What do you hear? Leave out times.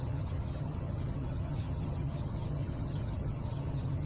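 A steady low rumble with a high hiss.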